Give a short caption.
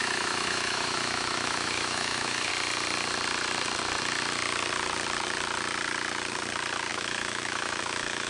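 Echo1 PMG-5 battery-powered airsoft minigun firing in one long continuous burst, its motor spinning the rotating barrel cluster with a steady whir.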